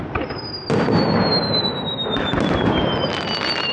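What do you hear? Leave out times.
Fireworks display: a dense, continuous run of bangs and crackling bursts.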